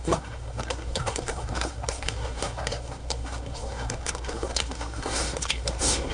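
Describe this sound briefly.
A restless pet dog making small noises, amid many scattered small clicks and taps.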